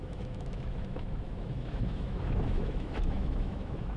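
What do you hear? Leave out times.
2011 Jeep Patriot driving over rough off-road ground.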